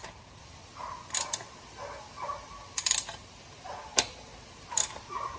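Ratchet wrench clicking in short bursts, about six spaced strokes, as it turns the oil filter loose.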